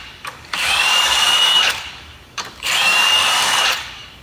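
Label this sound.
impact wrench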